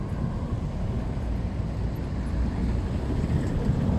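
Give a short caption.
Outdoor city street noise.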